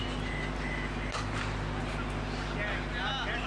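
A single sharp crack of a cricket bat striking the ball, about a second in, followed near the end by players' voices calling out.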